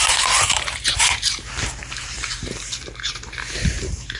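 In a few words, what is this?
dog eating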